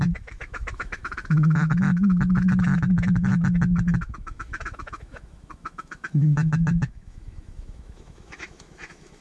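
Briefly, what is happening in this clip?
Duck call blown close by in loud runs of rapid, reedy quacking and chatter, to call in a passing flock of ducks.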